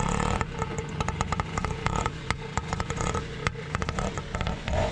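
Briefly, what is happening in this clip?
Small engine of an auto-rickshaw (three-wheeler) running close by, with a fast, steady pulsing beat.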